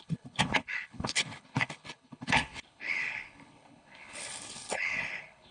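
Crows cawing several times, short calls a second or two apart. Between about a half and two and a half seconds in, a knife knocks sharply on a wooden cutting board a few times as a carrot is cut, and a little after the middle seeds hiss as they pour from a scoop into a stone mortar.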